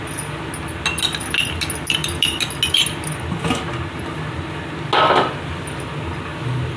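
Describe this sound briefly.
Kitchen utensils and dishes clinking.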